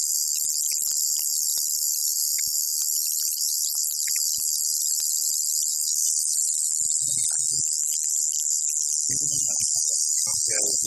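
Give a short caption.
Coil tattoo machine buzzing steadily at a high pitch while the needle works the skin.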